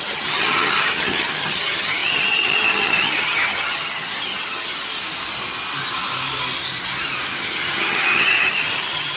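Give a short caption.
Electric 1:8 GT radio-controlled race cars, their motors whining as they accelerate and pass, the pitch rising and falling.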